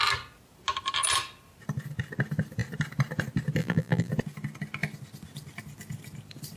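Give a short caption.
Screwdriver driving small screws into the metal base plate of a mechanical coin bank.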